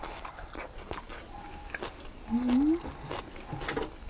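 Close-up chewing and small mouth clicks of a person eating papaya salad and fresh greens, with one short rising tone about two and a half seconds in.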